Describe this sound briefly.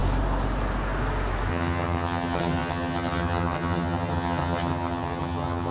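Lorry engine running low and steady, heard from inside the cab while the articulated truck crawls through a tight turn.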